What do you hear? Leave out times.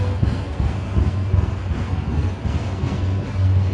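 Coal hopper cars of a freight train rolling past in a steady, continuous rumble of wheels on rail.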